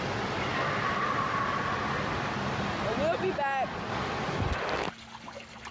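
Indoor waterpark din: a steady wash of rushing water and crowd noise, with a child's voice breaking through briefly about two and a half seconds in. It cuts off suddenly about four and a half seconds in to a much quieter background.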